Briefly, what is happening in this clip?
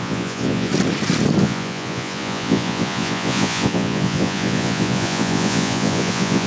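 Sea surf breaking and washing up the beach in a steady rush, with wind buffeting the microphone.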